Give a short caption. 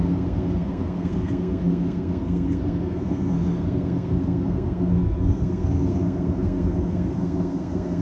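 An engine running at a steady pitch, giving a low, even hum with no rise or fall.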